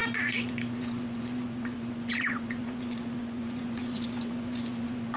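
Budgerigar chattering softly in short chirps, with one falling chirp near the middle, among light clicks and rattles from a plastic lattice ball being nudged about on a metal keyboard.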